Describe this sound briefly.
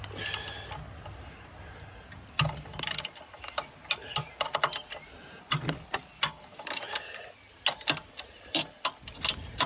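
Socket ratchet clicking in short runs on the back-swings as the cylinder head bolts of a Wisconsin engine are worked loose.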